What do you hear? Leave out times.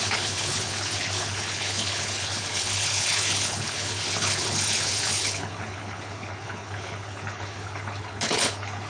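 Fish and tofu sauce simmering in an uncovered wok on a gas burner, over a steady low hum.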